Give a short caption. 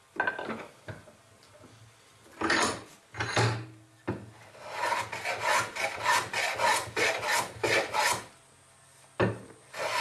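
Hand plane shaving the edge of a figured New Guinea rosewood board, a rasping cut with each stroke. A few separate strokes come first.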